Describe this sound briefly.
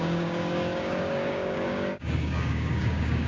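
Drag-race engines at full throttle in several short clips: a classic Ford Mustang drag car doing a tyre-smoking burnout.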